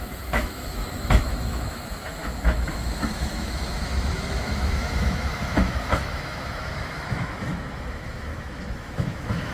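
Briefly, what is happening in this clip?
Bombardier Flexity 2 tram running past and away along the track.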